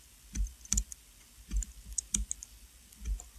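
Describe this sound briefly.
Irregular small clicks and light taps from hands working on a rebuildable vape atomizer deck and mod.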